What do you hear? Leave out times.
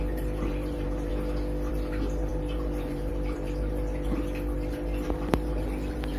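Aquarium filter running: a steady hum under a light trickle of water with small drips.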